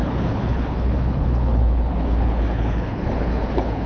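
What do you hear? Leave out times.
Road traffic.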